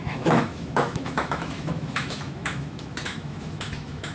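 Table tennis rally: the plastic ball clicks sharply off paddles and the tabletop, about two hits a second.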